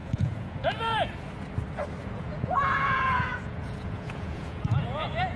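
Voices shouting on a sports pitch: a short call about half a second in, a long held shout in the middle, and quick excited calls near the end. Two sharp thuds come near the start and about four and a half seconds in.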